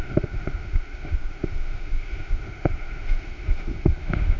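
Wind buffeting a bike-mounted camera's microphone while riding a bicycle on a concrete road: a steady low rumble with irregular short knocks from the bike and camera jolting over the road surface.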